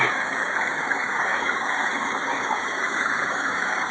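Steady rush of a waterfall's flowing water, with a short bump near the start.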